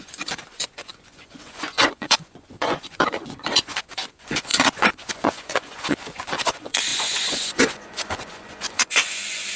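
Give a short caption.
Clanks and knocks of steel tube parts and clamps handled on a steel welding table.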